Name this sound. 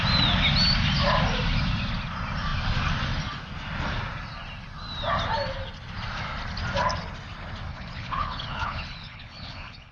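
chicken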